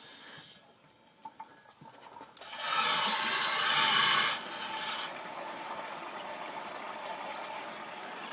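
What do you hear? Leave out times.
Water heater's cold water supply valve being opened by hand, after a few light clicks from the valve.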